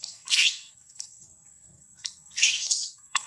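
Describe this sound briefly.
Dry leaf litter rustling and crackling as monkeys scuffle on the ground, in short bursts with sharp snaps.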